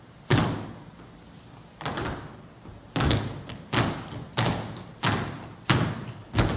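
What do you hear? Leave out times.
Sharp percussive strikes from the jota dancers on stage, each with a short ringing echo.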